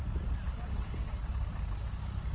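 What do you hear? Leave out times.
Small pulling tractor's engine running hard under load as it drags a weight-transfer sled down the track.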